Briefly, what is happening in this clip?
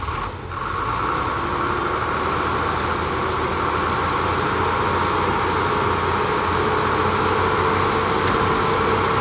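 FAW Liute dump truck's diesel engine running steadily under load with a steady whine as its hydraulic hoist lifts the loaded tipper bed to dump.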